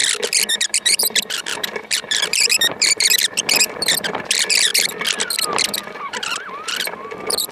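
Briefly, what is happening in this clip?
Dried corn kernels and paper being handled on a glass tabletop: dense, rapid, irregular clicking and rustling.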